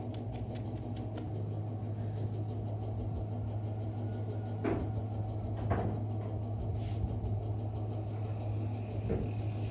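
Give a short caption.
A steady low machine hum.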